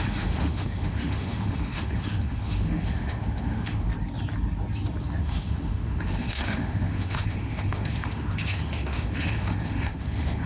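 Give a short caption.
A sheet of origami paper being folded and creased by hand.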